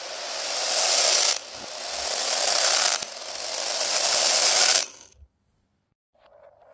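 Played backwards, plastic pearl beads clattering as they spill and scatter across a wooden floor: three swells of dense rattling, each building up and then cutting off abruptly.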